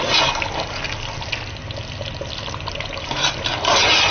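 Chicken korma sizzling as it is fried on high heat, stirred in the pot, with a few loud scrapes of the stirring utensil against the pot, the loudest near the end.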